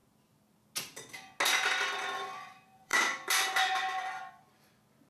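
A drinks can filled with methane and air exploding once the gas has burned down to an explosive gas-air mix: sharp metallic bangs, each followed by a ringing clang from the can that dies away within about a second, one pair of hits and then a second, louder pair.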